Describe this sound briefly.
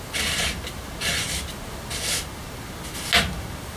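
Hands handling a braided stainless-steel flexible hose as it is fitted to a water pump's pressure tank: a few soft rubbing, rustling noises.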